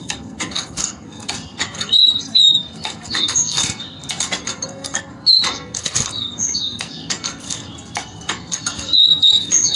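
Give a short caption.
Caged female great tit fluttering and hopping about its cage, with wing flaps and small clicks.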